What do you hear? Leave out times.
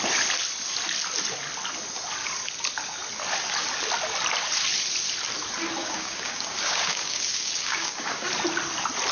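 Water splashing and trickling around a bamboo raft being poled through a still pool, with irregular small splashes.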